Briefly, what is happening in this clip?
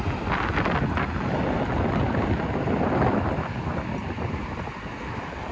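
Gusty wind buffeting the microphone, over a steady rush of traffic from the highway bridge alongside.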